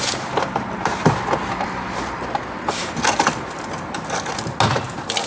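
Irregular clicks and knocks of plastic car trim being handled: the wheel-arch liner and its clips being worked loose. The sharpest knocks come about a second in, around three seconds in and near five seconds.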